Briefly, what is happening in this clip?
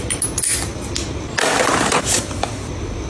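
Close-up handling of skincare bottles and their packaging: irregular clicks and taps of bottles, caps and jars being picked up and set down, and the scrape and rustle of a cardboard box being opened.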